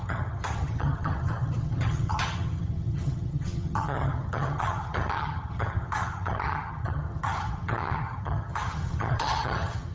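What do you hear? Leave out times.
Table-tennis rally.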